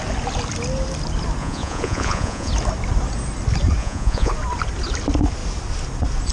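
Paddle strokes on a stand-up paddleboard: the blade dipping and splashing in calm river water, over a steady low rumble. A couple of sharp knocks come about five and six seconds in.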